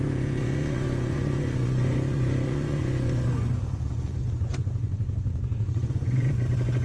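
ATV engine pulling at steady throttle through mud, then easing off about three and a half seconds in to a lower, throbbing idle.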